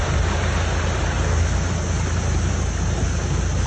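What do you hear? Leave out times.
Steady low rumble of a distant off-road vehicle's engine under an even hiss of outdoor noise.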